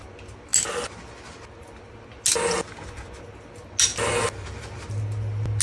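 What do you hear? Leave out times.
Makeup brushes being washed in a sink.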